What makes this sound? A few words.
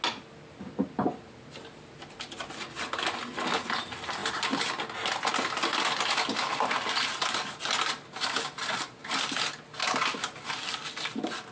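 spoon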